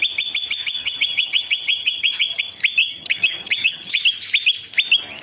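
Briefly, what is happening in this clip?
Caged prinia (prenjak) calling in long, loud bouts, each a fast string of sharp, repeated high notes. Short pauses separate the bouts.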